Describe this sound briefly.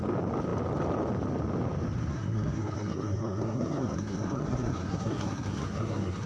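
Wind buffeting the microphone on a moving motorcycle, with the motorcycle's engine running underneath: a loud, steady rush with no breaks.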